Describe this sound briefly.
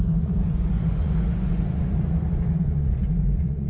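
Steady wind rumble buffeting the microphone of a camera carried on a road bike while riding.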